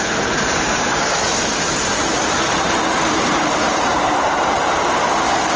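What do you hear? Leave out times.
Kintetsu limited express electric train passing through the station on the far track.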